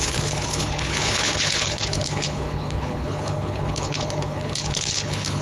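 Plastic bag crinkling and rustling right at the microphone, with sharper crackling bursts about one and a half seconds in and again near the end, over a steady low hum.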